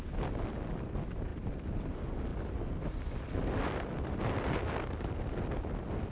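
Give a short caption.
Wind buffeting the microphone of a helmet-mounted action camera on a mountain bike descending a dirt trail at speed. It makes a loud, continuous roar, with the bike's tyres and frame rumbling and rattling over the ground in irregular knocks.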